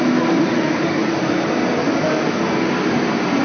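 Steady hum and hiss of running machinery, even and unchanging.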